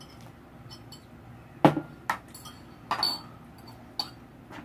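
Eating utensils clinking and knocking against a bowl of noodle soup, about seven separate strikes with the loudest about two seconds in, some ringing briefly.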